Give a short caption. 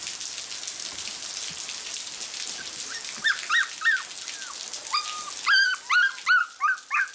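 Border collie puppies crying in short, high-pitched whines and yelps.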